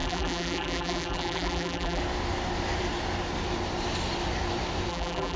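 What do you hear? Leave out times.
Amtrak Southwest Chief passenger train pulling away under power: a steady hum from its P42 diesel locomotives and rolling wheels, with a few steady low tones in it.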